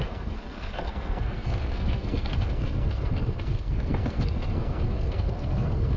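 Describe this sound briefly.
Wind rumbling on the microphone of a mountain bike descending a rough trail, with the bike knocking and rattling over roots and bumps.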